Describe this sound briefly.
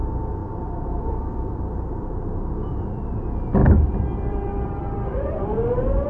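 Tokyu 9000-series train's early Hitachi GTO-VVVF traction inverter and motors heard from on board.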